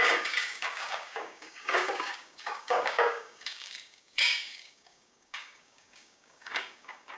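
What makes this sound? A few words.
wooden boards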